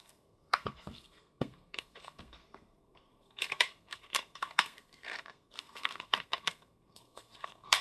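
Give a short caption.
Hard plastic pieces of a Frozen Flip 'N Switch Castle toy playset clicking, tapping and scraping as they are handled and fitted together.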